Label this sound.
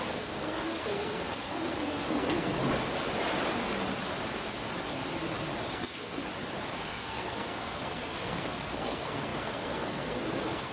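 water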